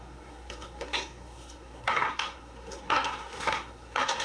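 Round crackers dropped by the handful into the empty clear plastic bowl of a food processor, clattering against the plastic: a light clatter about a second in, then three louder ones about a second apart.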